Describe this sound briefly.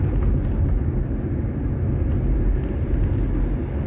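A car's engine and road noise, heard from inside the cabin while driving.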